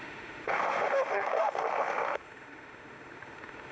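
A voice over a radio transmission: about a second and a half of Portuguese speech that starts and cuts off abruptly, over a steady low hum.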